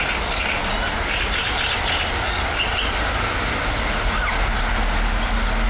Vilkaviskis, Lithuania, lake
soundscape at the lake